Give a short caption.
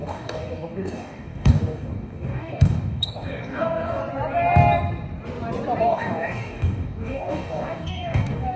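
Indoor volleyball play in a large gym: players' voices calling out and talking, mixed with repeated thuds of the ball being struck and bouncing, echoing in the hall.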